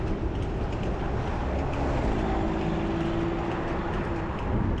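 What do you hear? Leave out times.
Strong wind buffeting a GoPro 10's microphone on a moving bicycle: a steady low rumble, with road traffic passing.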